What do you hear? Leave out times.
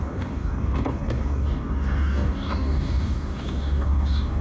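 Open-air ambience.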